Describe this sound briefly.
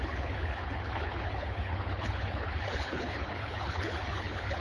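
Rushing, swirling water of a strong tidal current, with a steady low hum underneath.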